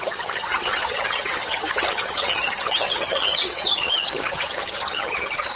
Switzerland, Haute Nendaz - Bisse de Millieu - Bisse de Millieu
Near Haute Nendaz, Switzerland, there are breathtaking walks through nature.
This region is known for the bisses, small irrigation canals, running through untouched forests and alongside medieval paths.
23 May 2011, 12:46